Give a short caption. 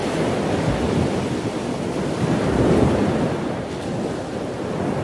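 Wind and sea noise from a sailboat under way, with wind buffeting the microphone.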